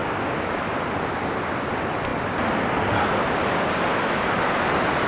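Steady rushing of a river rapid, water pouring over and around boulders. It grows a little louder and hissier about two and a half seconds in.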